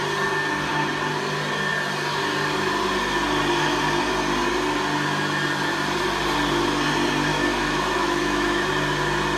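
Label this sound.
vacuum cleaner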